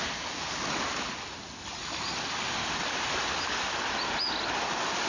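Small sea waves washing up on a sandy beach, a steady surf hiss that eases about one and a half seconds in and swells again towards the end. A faint short high chirp comes near the end.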